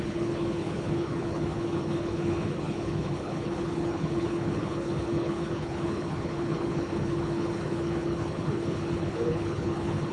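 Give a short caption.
Steady running hum inside an AM class electric multiple unit carriage, with a constant mid-pitched tone and a low rumble and a few faint clicks.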